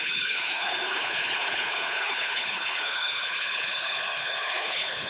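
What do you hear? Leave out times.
Handheld vacuum abrasive-blasting head stripping rust from a steel beam: a steady, loud hiss of compressed air and abrasive grit, with a thin high whine over it.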